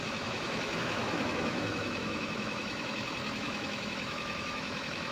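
Motor grader's diesel engine idling steadily at close range.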